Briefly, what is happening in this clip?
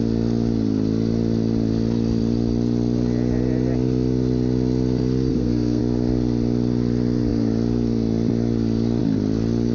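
Regulmoto Seven Medalist 150E pit bike's single-cylinder four-stroke engine running under steady throttle while riding through snow.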